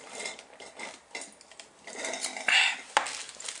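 Small handling noises of drink cups and food packaging on a table, with a brief rustle a little before three seconds in and a sharp click just after it.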